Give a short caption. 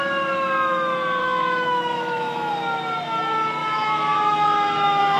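Several emergency vehicle sirens sounding at once, with slow wails rising and falling over one another in an overlapping, out-of-step chorus.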